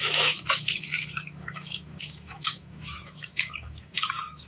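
A short slurp as the broth is sipped from an opened balut (boiled fertilised duck egg), then chewing with a scatter of sharp clicks and smacks.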